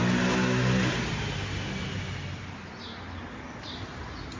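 A motor vehicle's engine running close by, fading away a little after a second in, leaving a low traffic hum. From about three seconds in come faint, short, high bird chirps.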